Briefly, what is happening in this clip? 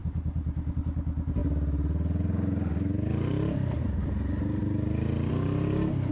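Honda Rebel 500's parallel-twin engine through a TBR Comp S exhaust, on the road.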